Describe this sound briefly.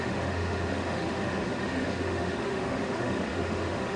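Steady low drone of running industrial machinery, with an even hiss over a strong low hum.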